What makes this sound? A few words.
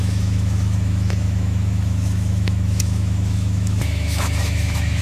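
hum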